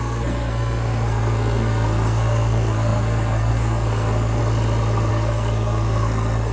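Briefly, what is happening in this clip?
Diesel engines of a JCB 3DX backhoe loader and a Mahindra 475 DI tractor running steadily.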